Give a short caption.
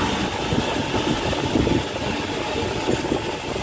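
Outdoor amusement-park thrill ride running, a steady machine hum over a low rumble.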